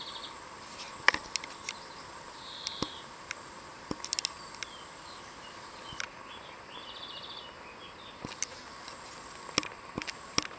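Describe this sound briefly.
Small birds chirping in brief bursts over a faint steady high hum, with scattered light taps and clicks as kittens clamber and scrabble on a weathered wooden wagon wheel.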